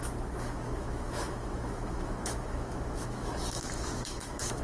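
Hands working at the sealed wrapping of a brand-new tarot deck box: scattered light crinkles and clicks, with a quick cluster of sharper clicks about four seconds in.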